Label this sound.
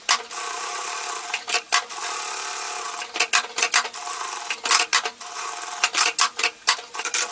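sewing machine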